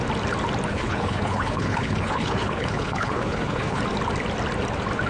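Floodwater flowing and trickling steadily, with many small gurgles and drips.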